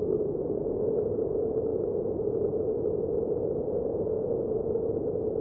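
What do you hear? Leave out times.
A steady, muffled low drone with no distinct notes, beats or breaks, an ambient soundtrack bed.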